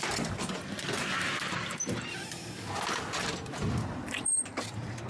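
Rustling and clattering handling noise with light knocks as a glass storm door is pushed open, with a couple of brief high squeaks.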